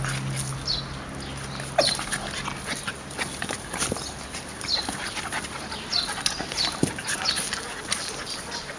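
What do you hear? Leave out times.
Welsh and Airedale terrier puppies play-fighting: low growling with scuffling and pawing in loose dirt, with short high squeaks.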